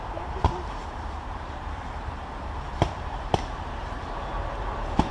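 Four sharp smacks of foam-padded LARP weapons striking shields and fighters, spaced irregularly over steady low background noise.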